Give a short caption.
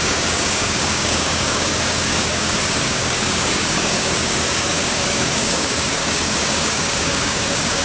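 D&S IQ 2.0 touchless in-bay car wash running: a loud, steady rushing noise with a faint low motor hum underneath.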